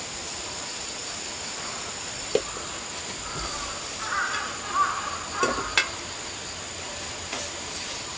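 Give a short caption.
Outdoor garden ambience: insects trilling steadily at a high pitch.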